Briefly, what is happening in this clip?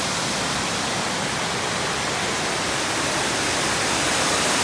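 Steady rushing of water pouring through a dam's spillway, with the gates opened to release water for irrigation.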